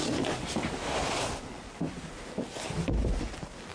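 Upholstered bench-seat cushions being lifted and shifted, a soft brushing rustle of fabric, followed by a few light knocks and a dull thump about three seconds in.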